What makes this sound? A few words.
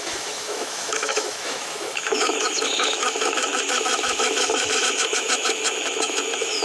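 wildlife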